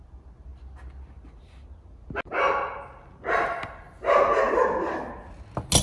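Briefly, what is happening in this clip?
A dog barking in single, spaced-out barks, about nine in all.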